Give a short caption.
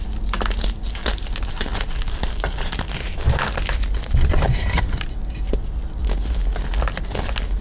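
Reformed gym chalk discs being crumbled and crushed by hand: dry, irregular crunching and crackling of chalk chunks and loose powder, with a few louder crunches along the way, over a low steady hum.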